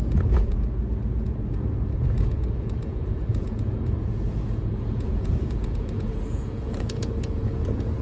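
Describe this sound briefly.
Car road noise heard from inside the cabin while driving on a wet highway: a steady low rumble of engine and tyres.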